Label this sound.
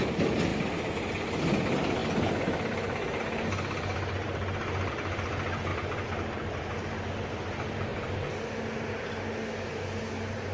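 engine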